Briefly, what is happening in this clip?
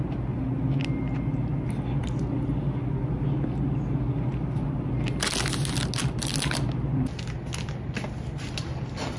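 Intermittent rustling of something being handled, over a steady low hum.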